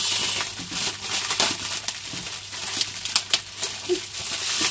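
Thin plastic bags crinkling and rustling with irregular crackles as hands pull at and work open a knotted bag of kimchi.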